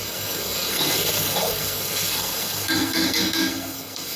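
Tomatoes and onion masala sizzling in a steel kadai, with a short swell of hiss about half a second in, then a quick run of metal clinks from a spatula against the pan about two and a half seconds in.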